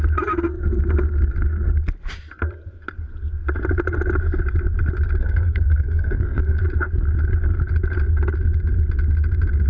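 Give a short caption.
Steady rumble of a downhill mountain bike rolling over snow, with tyre noise and frame vibration picked up through the bike-mounted camera, and scattered short knocks from bumps.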